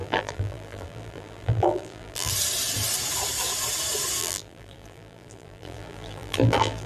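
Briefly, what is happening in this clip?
Clinks and knocks of a blender jar being handled with chopped fruit inside.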